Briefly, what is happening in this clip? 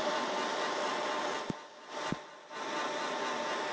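Forced air from a blower rushing through a charcoal forge fire.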